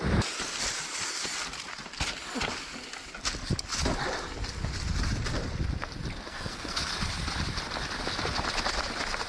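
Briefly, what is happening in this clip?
Full-suspension mountain bike riding fast down a dirt trail: wind rushing over the helmet or chest camera's microphone, tyres rolling over dirt and rocks, and the bike knocking and rattling over bumps.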